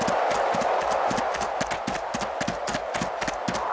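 Quick, even footfalls of a trotting dog: a run of light clicks, several a second, over a steady hiss.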